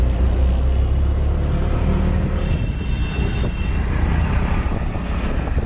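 Auto-rickshaw engine running with road and wind noise, heard from inside the open cabin while riding, a steady low rumble. A short high-pitched tone sounds about three seconds in.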